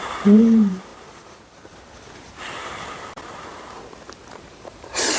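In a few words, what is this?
noodle slurping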